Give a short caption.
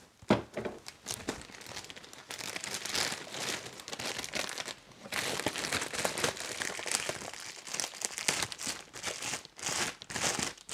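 Clear plastic bag crinkling and rustling as a handheld vacuum is slid out of its cardboard box and unwrapped, with a few sharp knocks of plastic and cardboard.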